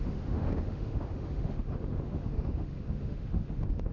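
Wind buffeting the camera microphone with a heavy low rumble, while the drone of a departing helicopter fades under it as it flies away. A couple of faint ticks near the end.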